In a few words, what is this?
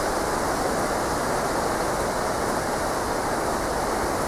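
ambient noise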